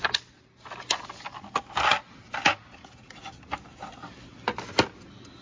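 Hard plastic socket cases being handled and set down among metal tools in a tool box drawer: scattered knocks, clicks and rattles, the loudest about two seconds in and again about five seconds in.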